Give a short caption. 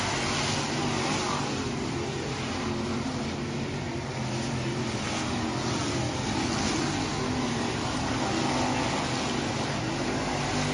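A field of dirt late model race cars at speed on a dirt oval, their V8 engines running hard. The sound swells several times as the pack comes past and eases as it goes down the far end.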